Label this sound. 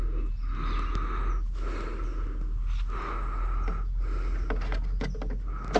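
breathing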